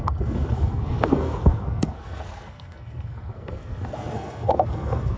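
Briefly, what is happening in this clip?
Wind buffeting the microphone over the wash of sea water, with a few sharp clicks.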